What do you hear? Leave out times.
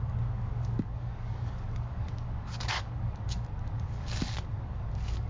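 A steady low rumble with several brief rustles and light clicks.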